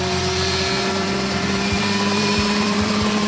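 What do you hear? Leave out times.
Experimental homebuilt AW 95 light helicopter running on the ground with its rotors turning, the engine and rotor note rising slowly and steadily in pitch as it speeds up.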